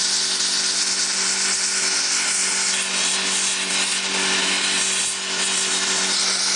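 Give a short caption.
Air-gas torch burning with a steady hissing rush as it heats a crucible of molten silver and a steel ingot mold, over a steady low hum.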